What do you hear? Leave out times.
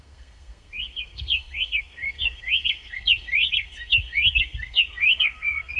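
Black-faced tanager (Schistochlamys melanopis) singing.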